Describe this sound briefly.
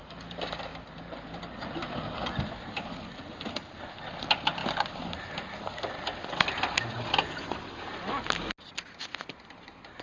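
Suzuki Vitara's engine running faintly at low revs as it crawls up a rutted woodland track.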